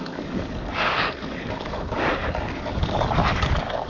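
Hardtail mountain bike riding down a dirt trail: tyres rolling over the ground with a low rumble that grows heavier in the second half, many small rattling clicks, and a few short hissing surges of noise.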